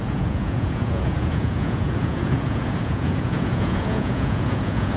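Freight train of autorack cars rolling past: the steady, continuous noise of steel wheels running on the rails and the cars rattling, with no break or change.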